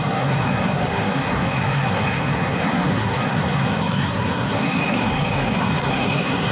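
Strips of breadstick dough deep-frying in a pot of hot oil, a steady sizzling and bubbling, with a low hum beneath.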